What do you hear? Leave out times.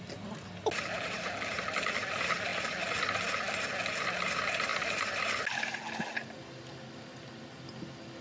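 Hand-cranked geared coil winder whirring and rattling as it is turned, winding enamelled copper wire into a coil.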